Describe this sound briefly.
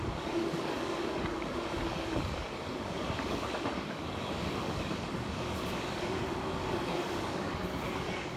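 Two coupled SBB RABDe 500 ICN tilting electric trains passing through the station at speed: a steady rolling rush with many wheel clicks over the rail joints and a steady hum from the drive.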